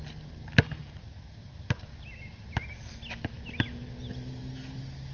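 Basketball bouncing on an asphalt court: about six sharp single bounces at uneven intervals, the loudest about half a second in. A few bird chirps come in between.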